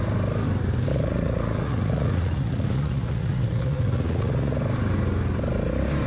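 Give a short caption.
Single-cylinder four-stroke ATV engine running under way on a dirt trail, its pitch rising and falling with the throttle.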